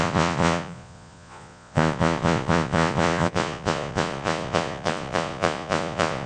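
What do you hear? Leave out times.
Metal meat mallet pounding slices of raw meat flat on a wooden cutting board, tenderising and thinning them.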